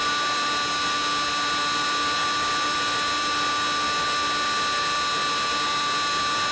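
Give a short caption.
Steady electrical hiss with several steady high-pitched whining tones over it: interference noise on the audio of an analog 5.8 GHz FPV video link.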